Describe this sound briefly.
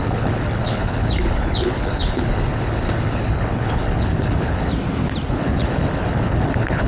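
A songbird sings two short phrases of quick falling notes over a steady outdoor hiss, while a wood fire in a metal twig stove gives a few sharp snaps.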